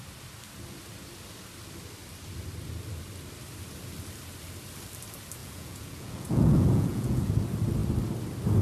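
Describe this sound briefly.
Thunderstorm: steady rain with long low rolling rumbles of thunder.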